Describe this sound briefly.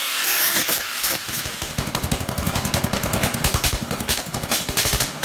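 An angle grinder cutting metal with a steady whine, in three short runs.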